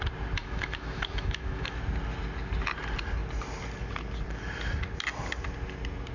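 Hand screwdriver backing out a screw from a motorcycle handlebar control housing, making a run of sharp little clicks, about four a second at first and then more scattered, over a steady low hum.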